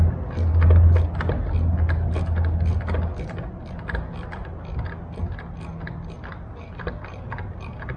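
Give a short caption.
Hand socket ratchet clicking in quick, irregular runs as a nut is tightened on the bolt of a tailwheel steering arm, with small metal taps between strokes.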